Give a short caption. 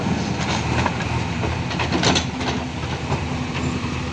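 JCB 3DX backhoe loader's diesel engine running steadily, rising in a few surges as the backhoe digs. Repeated clanks and knocks come from the bucket and arm working the soil.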